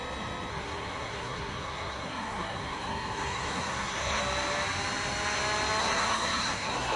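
Electric motor and propeller of a radio-control model Pilatus PC-6 Turbo Porter running, a steady whine that rises in pitch and gets louder from about three and a half seconds in as the throttle is opened.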